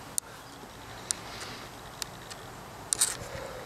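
Handling noise from a hand-held camera: a few sharp clicks about a second apart and a short rustle about three seconds in, over faint room noise.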